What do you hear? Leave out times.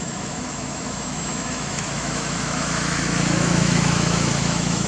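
A motor vehicle passing by.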